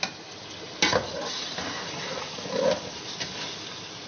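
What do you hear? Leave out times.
Meat and freshly added chopped tomatoes sizzling and frying in an aluminium pot, stirred with a metal slotted spoon that knocks against the pot a few times.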